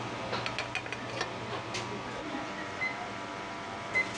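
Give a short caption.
Steady hum of a restaurant kitchen's ventilation, with a few sharp metallic clinks of cooking utensils scattered through it.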